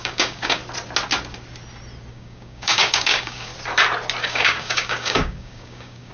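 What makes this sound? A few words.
tapping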